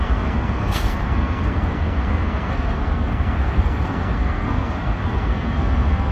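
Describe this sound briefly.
Steady low rumble of city road traffic, with a few short, sharp ticks scattered through it.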